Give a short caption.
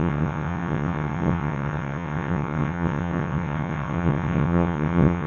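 Motorbike engine running at a steady cruising speed, heard from the rider's seat, with wind and tyre noise.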